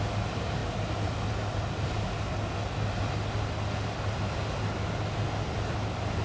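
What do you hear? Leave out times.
Steady low drone of a passing Rhine cargo ship's diesel engine under an even rushing hiss of wind and water.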